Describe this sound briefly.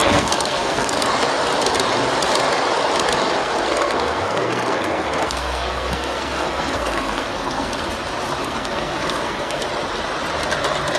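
Large-scale garden-railway model train, a small tank locomotive with coaches, rolling along the track with a steady running noise and light clicking of the wheels over the rail joints.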